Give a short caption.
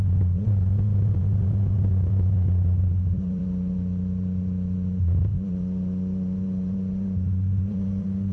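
Yamaha Tracer 900 GT's 847 cc three-cylinder engine through an Akrapovic exhaust, running steadily at part throttle.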